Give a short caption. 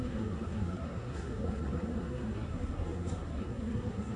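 Inside the cab of an EF63 electric locomotive on the move: a steady low rumble from the running gear.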